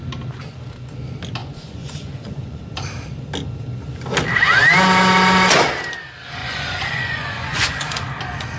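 Cordless brushless DeWalt framing nailer firing once: its motor whines up, then a sharp crack as it drives a nail at an angle through the stud into the new bottom plate, after which the whine winds down. Light handling clicks come before it.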